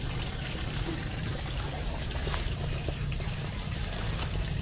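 A few faint knocks of a cleaver chopping red onion on a wooden cutting board, under a steady rushing noise with a low rumble.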